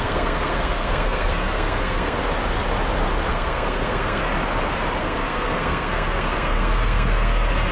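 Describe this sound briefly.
2005 Honda Pilot crawling slowly over rough off-road ground: a steady rumble of engine and tyres, with a few sharp knocks along the way.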